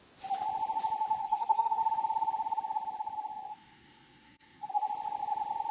A screech owl I recorded in my backyard, late at night. Very low ambient sounds. Beautiful creature.
bird, birds, field-recording, nature, night, owl, screach, screech, screech-owl, summer